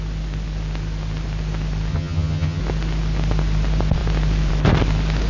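Steady hiss and a low hum of an old film soundtrack, with scattered faint clicks, a sharp click about four seconds in and a louder thump near the end, where the hum stops abruptly.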